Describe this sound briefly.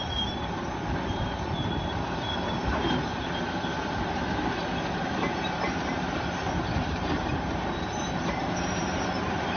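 Komatsu D375A crawler bulldozer pushing earth: its diesel engine runs hard under load, with the steel tracks clanking and giving short high squeals.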